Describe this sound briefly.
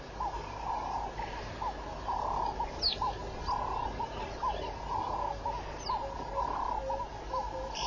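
A steady chorus of animal calls.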